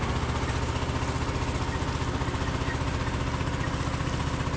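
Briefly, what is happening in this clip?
Small boat's engine running at a steady speed with a rapid, even chugging.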